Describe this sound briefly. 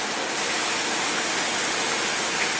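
Steady rush of running water in a fish-rearing tank, unchanging throughout.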